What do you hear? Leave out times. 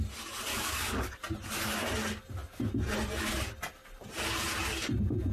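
Hand-held Virutex double edge trimmer scraping along a furniture-board panel edge, shaving the overhang off pre-glued iron-on veneer edging tape.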